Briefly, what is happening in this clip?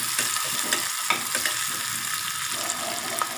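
Sliced shallots sizzling in hot oil in a pressure cooker, stirred with a slotted metal spoon that scrapes and clicks against the pot.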